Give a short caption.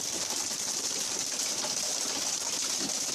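Steady, loud hissing rush of water spray and splashing around a pole-and-line tuna boat as fish are hauled aboard.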